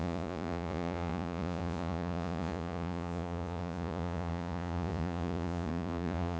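Steady low rumble of motor traffic passing close by on a city street.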